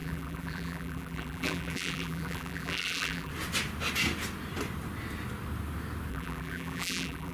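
Irregular clicks and knocks from a cordless drill and an enclosure door being handled while a hinge is fitted, with a brief scrape about three seconds in. The loudest is a sharp click about seven seconds in.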